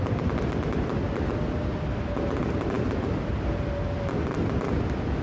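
Fireworks bursting and crackling in a rapid, unbroken barrage of sharp pops over a steady low rumble.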